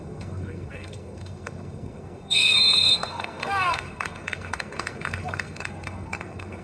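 A referee's whistle blown once, a loud shrill blast lasting under a second, about two seconds in, followed at once by shouting voices. Scattered sharp clacks and calls from the players run through the rest.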